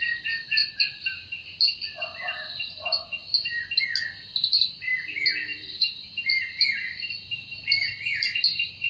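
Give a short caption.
Steady chorus of cicadas, a fast pulsing buzz in two high bands.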